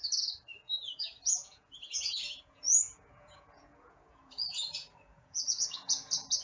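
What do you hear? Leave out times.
A caged branjangan apung (titimplik), the paddyfield pipit, singing.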